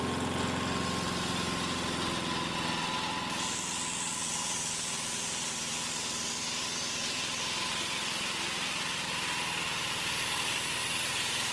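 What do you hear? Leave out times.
Mobile Dimension Saw portable sawmill running steadily, its engine under load while the circular blade cuts through a very large log.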